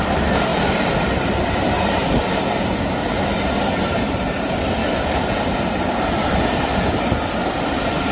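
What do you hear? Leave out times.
LNER Peppercorn A1 Pacific steam locomotive 60163 Tornado passing with a train.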